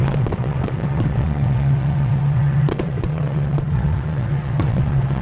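Aerial firework shells bursting: a rapid cluster of sharp bangs in the first second or so, then scattered single reports about three, four and five seconds in, over a steady low hum.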